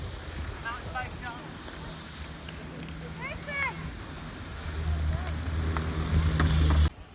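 Chairlift running: a steady low mechanical hum and rumble, with wind on the phone's microphone. It grows louder about four and a half seconds in, cuts off suddenly near the end, and faint distant voices come through.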